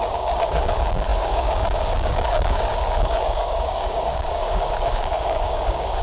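Steady, loud rumble and running noise of a passenger train, with a deep low drone under a dense midrange roar.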